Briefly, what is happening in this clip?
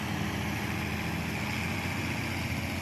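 John Deere 6140R tractor's diesel engine running steadily.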